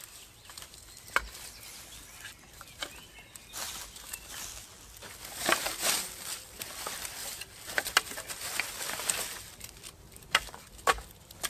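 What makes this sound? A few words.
pigeon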